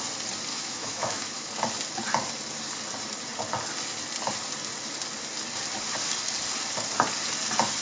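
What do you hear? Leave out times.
Chopped onions sizzling in hot oil in a nonstick wok.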